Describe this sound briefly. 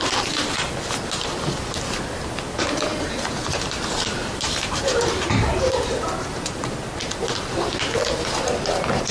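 Sheet of origami paper being folded and pressed flat by hand: quick crisp crackles and clicks as the creases are made.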